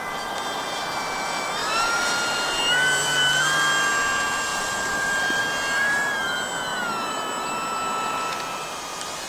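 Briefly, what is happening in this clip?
Durafly Slow Poke RC plane's electric motor and propeller whining in flight.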